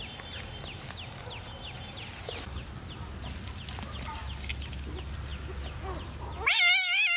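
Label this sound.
frog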